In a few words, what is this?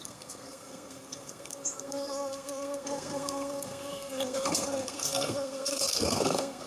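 insect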